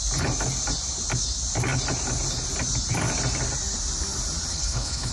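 A weighted shift knob being screwed by hand onto a manual gear lever: faint rubbing and a few soft, scattered clicks as it turns on the threads, over a steady faint hiss.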